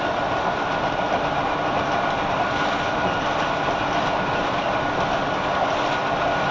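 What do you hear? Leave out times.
1999 Nova Bus RTS-06 transit bus running, its Detroit Diesel Series 50 four-cylinder diesel and ZF Ecomat HP-592C automatic transmission giving a steady drone.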